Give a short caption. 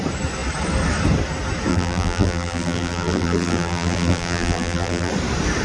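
Steady road traffic noise of cars and trucks driving past.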